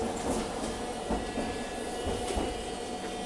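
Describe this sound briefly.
Hiroshima Electric Railway 800-series tram heard from on board, running quieter with a steady whine from its armature-chopper control.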